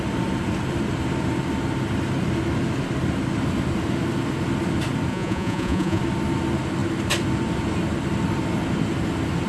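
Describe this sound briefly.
Inside a Boeing 787 Dreamliner's cabin while it taxis: a steady low rumble of the engines at taxi power and the wheels rolling on the taxiway, with a faint steady hum. A few light clicks are scattered through it.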